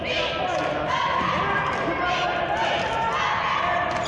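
Basketball being dribbled on a hardwood court during live play, mixed with indistinct shouting from players and the bench in a large arena.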